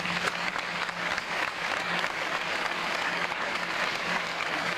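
A large audience applauding in a gymnasium: dense clapping that starts suddenly and keeps going, with a faint steady low hum underneath.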